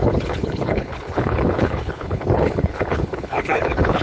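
Indistinct talk from a group of people standing together, with wind rumbling on the microphone.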